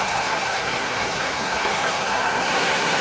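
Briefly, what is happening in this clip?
Drill press motor running steadily with a brush wheel spinning in its chuck. Small brass motif pieces held on a wooden board are polished against the wheel, adding a hiss that swells and fades as they are pressed to it.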